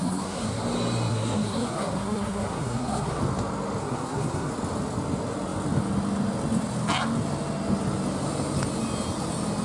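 Datsun 1200 wagon's A12 four-cylinder engine running at low revs as the car creeps forward at walking pace, a steady low engine note.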